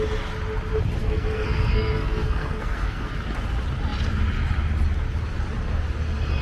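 City street traffic: a steady low rumble of passing cars, with wind buffeting the microphone, and a steady tone over the first few seconds.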